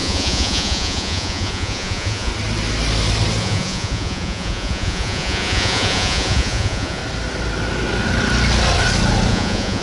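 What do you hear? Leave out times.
Cars driving past on a wet street, engines running low under the hiss of tyres on wet asphalt.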